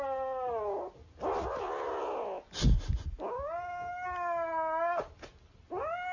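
Grey kitten giving long, drawn-out yowling meows, three in a row, with a breathy, hissing call between the first two, while guarding a plush toy from a reaching hand. A sharp thump about three seconds in is the loudest sound.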